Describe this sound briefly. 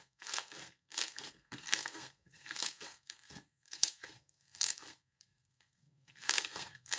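Hands squeezing and poking a white-glue slushy slime full of beads, making crunches and bubble pops.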